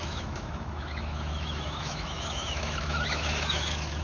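Dromida SC4.18 1/18-scale RC short course truck's brushed electric motor and four-wheel-drive gears whining faintly as it drives on grass, the pitch wavering with the throttle, over a steady low rumble.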